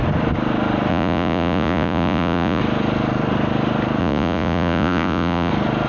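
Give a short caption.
Horse cantering on sand arena footing.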